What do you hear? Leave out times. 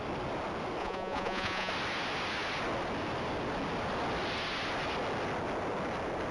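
Wind rushing over the microphone of a camera mounted on a radio-controlled model aircraft in flight.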